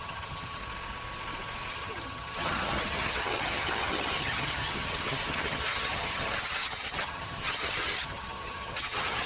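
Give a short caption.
Water hissing from a hand-held garden-hose spray nozzle as it sprays over an engine bay.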